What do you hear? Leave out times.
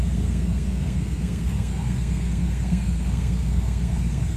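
Steady low rumble of outdoor urban background noise, with no distinct events.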